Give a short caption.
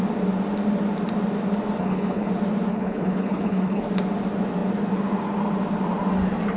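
Steady hum of workshop equipment.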